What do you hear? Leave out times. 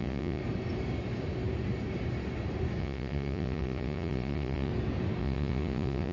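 A long freight train of tank cars rolling past, a steady rumble of wheels on rail. Road traffic is mixed in.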